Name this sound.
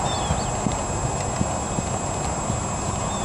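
horse hoofbeats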